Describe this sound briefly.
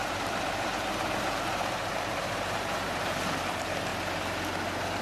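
Diesel engine of a classic MAN tipper truck running at idle.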